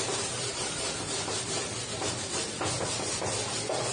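Whiteboard eraser wiped across a whiteboard: a faint, steady rubbing with several distinct back-and-forth strokes in the second half.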